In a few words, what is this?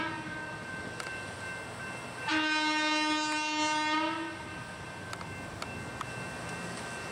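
vehicle horn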